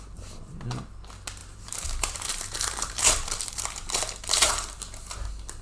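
Plastic wrapping on trading-card packaging crinkling and tearing as it is opened by hand, in a run of crackly bursts loudest in the middle.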